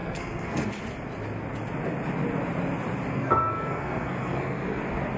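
Manual typewriter: a few sharp key clacks, then one bright ding of its bell about three seconds in, over a steady hiss.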